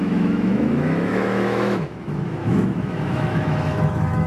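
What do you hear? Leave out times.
Two cars accelerating hard down a drag strip, their engine notes rising in pitch through the gears and fading into the distance.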